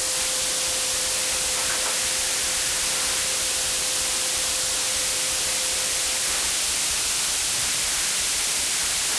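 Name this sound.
torch flame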